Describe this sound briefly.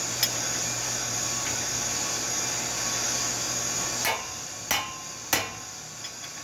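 Hammer blows on the metal of a car's front brake assembly.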